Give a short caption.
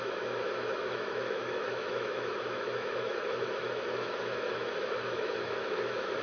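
Steady white noise.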